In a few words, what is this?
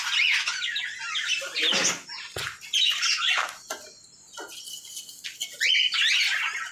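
lovebird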